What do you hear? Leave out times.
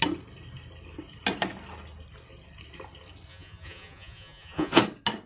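A metal ladle knocking and clinking against a soup pot and a ceramic bowl as broth and greens are ladled out, with dripping and splashing of the broth.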